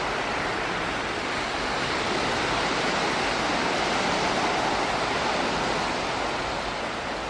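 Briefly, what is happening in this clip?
Strong sea breeze blowing across the microphone, with small waves washing onto a pebble beach.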